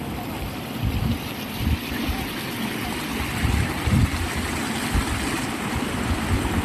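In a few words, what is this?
flowing water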